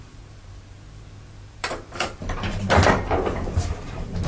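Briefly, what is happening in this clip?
Irregular mechanical clunks and clacks in the car of a 1957 Bruno Haack traction elevator: its doors and workings knocking.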